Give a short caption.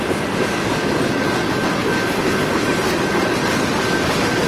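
Norfolk Southern freight train cars rolling past at close range, wheels clacking over the rail joints with a steady high-pitched wheel squeal throughout.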